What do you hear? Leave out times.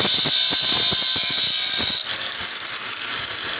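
Electric angle grinder running at full speed with its abrasive disc grinding rust off a steel pipe: a steady high whine over rasping grinding noise.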